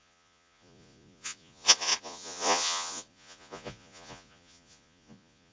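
A wooden sand-casting flask being handled as its top half is lifted off: a few sharp knocks, the loudest about two seconds in, about a second of scraping, then a few lighter clicks.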